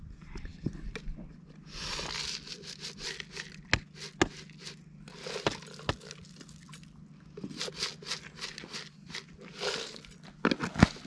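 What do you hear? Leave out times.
Plastic clicking and crinkling as a plastic jar is handled and opened.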